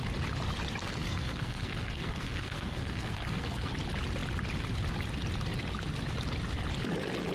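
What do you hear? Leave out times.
Water pouring and splashing through a gold sluice box, fed by a bilge pump through a hose, a steady rush of running water.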